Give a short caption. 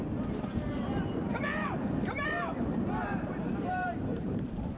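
Footballers shouting and calling to each other across the pitch during play, over a steady low rumble.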